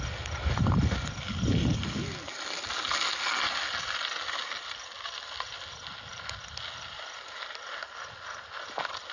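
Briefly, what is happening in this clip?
Mountain bike riding over a dirt singletrack.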